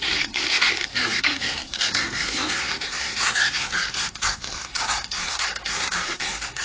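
Water splashing and clattering at a stone village well as it is hauled up by rope over a pulley, with many sharp knocks and splashes over a steady wash of noise.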